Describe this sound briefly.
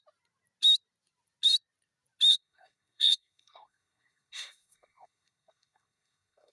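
Grey francolin calling.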